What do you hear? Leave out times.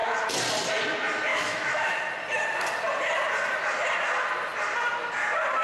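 Dogs barking and yipping over the steady chatter of a crowd, with a few sharp yips standing out.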